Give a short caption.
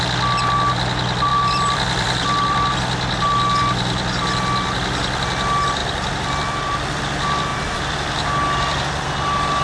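A heavy diesel earthmoving machine running.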